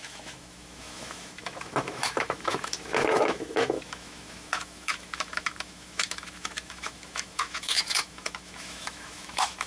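Irregular light clicks and rattles of the all-plastic Sony Walkman WM-FX50 cassette player being handled while a AA battery is fitted, with a denser cluster of clicks about two and a half to three and a half seconds in.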